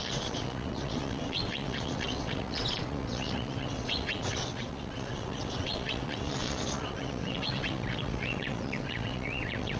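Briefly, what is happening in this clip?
Birds giving short, sharp calls in quick series, again and again, over a steady low hum.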